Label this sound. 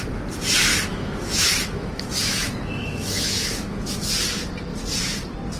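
broom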